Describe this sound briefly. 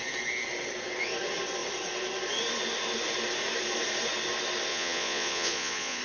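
Electric tilt-head stand mixer running, mixing stiff cookie dough in its steel bowl with a steady whir.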